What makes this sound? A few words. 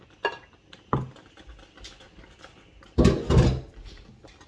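cooking pot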